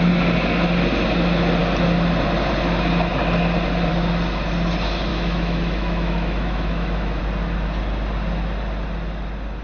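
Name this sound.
diesel train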